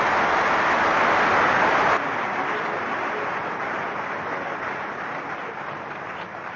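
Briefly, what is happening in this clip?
Large concert-hall audience applauding.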